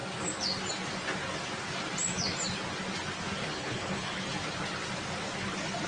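A small bird chirps twice outside, about two seconds apart; each call is a quick cluster of high, falling notes. A faint steady hum runs underneath, and a single sharp click sounds near the end.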